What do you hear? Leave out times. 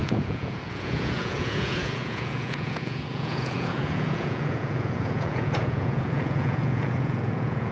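Motor scooter riding through city traffic: its engine runs with a steady low hum under wind noise on the microphone and the noise of surrounding motorbikes and cars.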